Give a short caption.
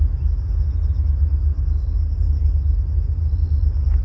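Low, flickering rumble of wind on the microphone at an open shoreline. Insects chirp high and faint in a steady pulsing rhythm throughout.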